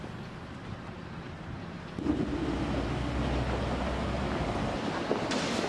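Busy street and station ambience: a road vehicle's low engine rumble swells and passes from about two seconds in, with wind on the microphone. A brief hiss comes near the end.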